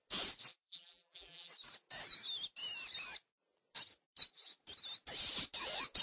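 Rat squeaking: a quick string of short, high-pitched squeaks that waver up and down in pitch, with abrupt silent gaps between them.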